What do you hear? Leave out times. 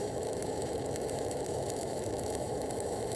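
Stick (SMAW) welding arc burning steadily as an overhead root pass is run on steel plate, a continuous crackling hiss without breaks.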